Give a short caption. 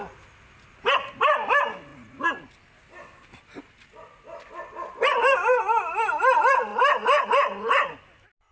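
A dog whining and howling in high, wavering cries.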